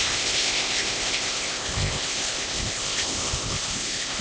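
Heavy thunderstorm rain coming down in sheets: a steady, dense hiss of torrential rain.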